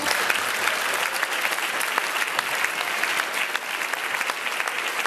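Audience applauding: many people clapping together, starting abruptly and going on steadily.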